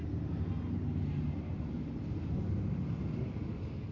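Four-cylinder speedway sedan engine running on a dirt track, a steady low drone that swells slightly now and then with the throttle.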